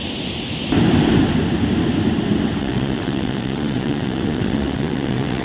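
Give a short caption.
Floodwater rushing through a reservoir's open spillway gates, a steady noise of churning water.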